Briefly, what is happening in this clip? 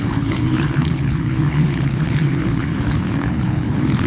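Several motocross motorcycle engines running at once, blending into a steady, loud drone.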